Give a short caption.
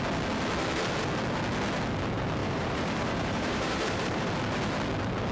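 Heavily overdriven, clipped audio from an effects edit of the logo's soundtrack: a steady, dense wall of loud noise with no clear tune or beat.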